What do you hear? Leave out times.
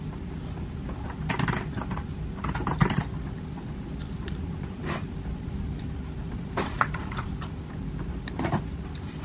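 Eating and drinking: a macaron chewed and iced coffee sipped through a straw, heard as scattered small clicks and soft rustles over a steady low hum.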